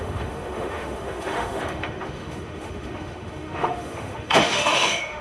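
Truck-mounted borewell drilling rig running with a steady mechanical clatter. A sudden loud rush of noise about four seconds in lasts about a second.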